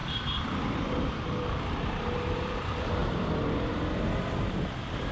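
Riding a KTM Duke 125 motorcycle through city traffic: the single-cylinder engine running under a steady rush of wind buffeting on the microphone, with the traffic around it.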